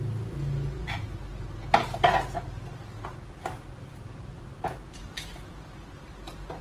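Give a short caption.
Scattered light clicks and knocks of shoe-cabinet parts being handled and fitted together during assembly.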